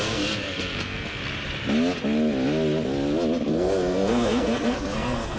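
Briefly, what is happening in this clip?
250 cc two-stroke motocross bike engine on the throttle, heard from on board over rumbling wind and chassis noise.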